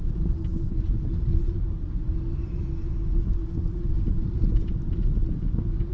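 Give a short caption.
Inside a moving car: steady low engine and road rumble with a faint constant hum.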